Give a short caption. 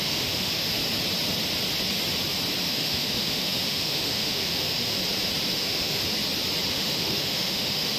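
Water rushing out through a dam's spillway gate and pouring over its top: loud, steady heavy flow. The gate is raised four feet and water still spills over it, a sign of the high pressure behind it.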